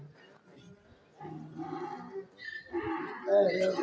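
A man's voice reciting slowly through a handheld microphone in drawn-out phrases. It starts after about a second and a half of quiet and grows louder near the end.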